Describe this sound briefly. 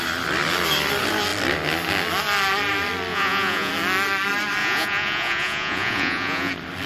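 Several motocross bikes racing, their engines revving hard and easing off in turn, the pitch rising and falling again and again as they accelerate and shift, with more than one engine heard at once.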